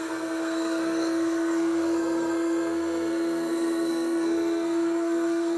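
Foredom SR flex-shaft motor driving a 266AMC surgical handpiece with a 702 bur, whining at one steady pitch over a grinding hiss as the bur cuts through the crown of a typodont molar set in gypsum. It grows louder about half a second in.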